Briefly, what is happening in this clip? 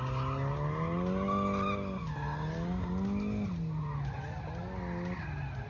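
Drift car's engine revving up and down in long swells of throttle while its tyres skid and squeal through the corners.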